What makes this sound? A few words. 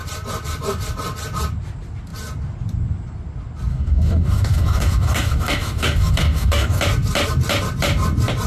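hand saw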